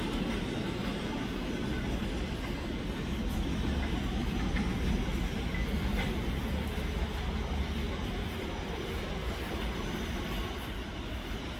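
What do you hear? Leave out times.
New York subway R160 trains.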